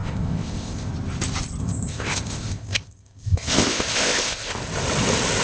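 A dog swimming, splashing steadily through river water from about three and a half seconds in. Before that there are a few clicks and knocks.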